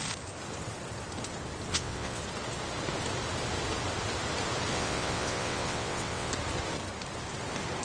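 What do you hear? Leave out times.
Steady rain with gusting wind.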